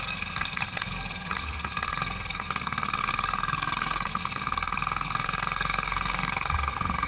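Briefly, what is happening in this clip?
Briggs & Stratton Raptor kart engine idling steadily while the kart sits still.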